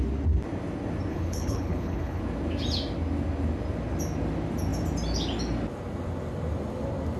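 Small birds chirping: a few short, high notes, with a quick run of falling chirps about four and a half seconds in, over a steady low rumble.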